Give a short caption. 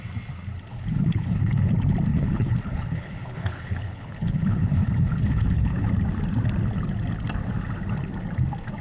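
Scuba diver breathing through a regulator, recorded underwater.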